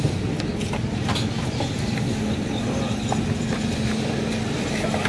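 A motor running steadily with a low rumble, with a few light clicks over it.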